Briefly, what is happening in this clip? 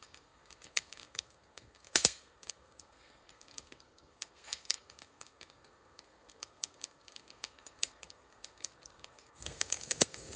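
Wood campfire crackling, with frequent sharp pops and snaps.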